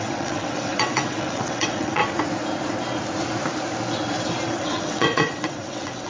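Chicken pieces and diced red onion sizzling in oil in a stainless steel pan, being stirred with a wooden spatula. The spatula knocks against the pan several times, the loudest knocks about five seconds in.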